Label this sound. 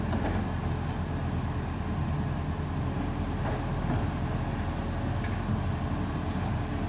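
garbage truck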